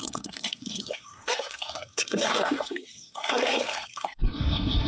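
Water dripping and trickling onto plant leaves and soil, in irregular small splashes. About a second before the end it changes abruptly to a steady hiss with a fast, high-pitched pulsing.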